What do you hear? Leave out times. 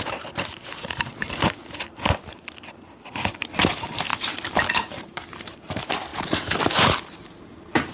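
A cobbler's hand tools clicking, tapping and scraping against a shoe in irregular strokes.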